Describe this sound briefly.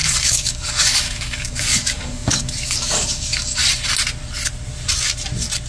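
Folded paper origami units rustling and crinkling as hands grip and press them into the ring of a 3D origami swan, in many short, irregular crackles.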